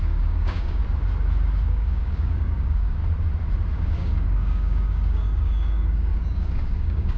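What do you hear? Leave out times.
Steady low rumble of a city bus's diesel engine and running gear heard from on board, with a few short knocks and rattles.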